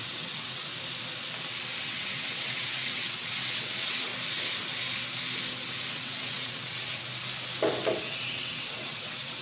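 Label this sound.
frying onions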